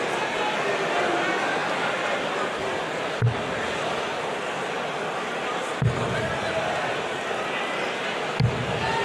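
Three darts striking a bristle dartboard one at a time, about two and a half seconds apart, each a short sharp thud. Steady background noise underneath.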